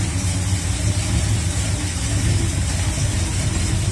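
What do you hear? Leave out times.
1955 Chrysler New Yorker Deluxe's engine idling steadily.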